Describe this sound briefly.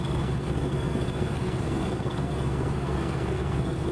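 Inside a 1996 Nova Bus Classic at highway speed: its Detroit Diesel Series 50 engine running steadily under road and tyre noise, with a thin, steady high whine over the top.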